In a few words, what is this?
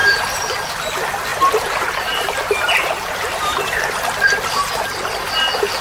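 water, birds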